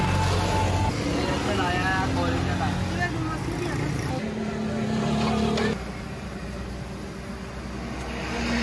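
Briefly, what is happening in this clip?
Road traffic close by: vehicle engines running and passing.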